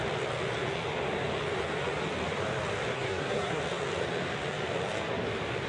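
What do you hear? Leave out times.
Several mini motocross bikes' small four-stroke engines running and revving together on a dirt track, a loud, steady engine din with the pitch of single bikes rising and falling within it.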